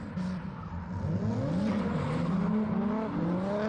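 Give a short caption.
A car engine revving hard again and again.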